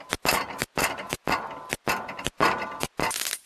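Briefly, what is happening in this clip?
Hammer blows on metal, a long series of sharp clinks and knocks, as the old wooden handle is driven out of an axe head.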